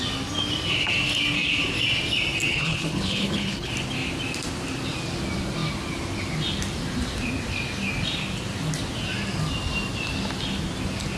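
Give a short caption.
Background birdsong: many small birds chirping steadily, busier at times, over a faint low rumble, with a few sharp clicks.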